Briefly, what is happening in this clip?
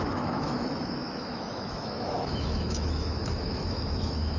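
A hoe chopping into hard garden soil: a few sharp strikes.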